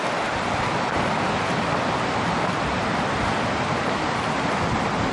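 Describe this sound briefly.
Steady rush of a fast mountain river running over rocks.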